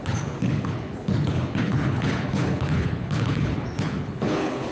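Basketball bounced several times on a gym floor before a free throw, with the murmur of spectators talking in the background.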